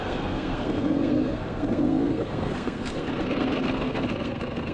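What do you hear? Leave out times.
Enduro motorcycle engine revving up and down as the bike is ridden.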